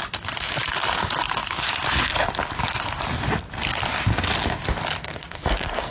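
Plastic packaging crinkling and rustling under the hands as a rolled diamond-painting canvas in its plastic sleeve is handled, in irregular crackles with a short lull about three and a half seconds in.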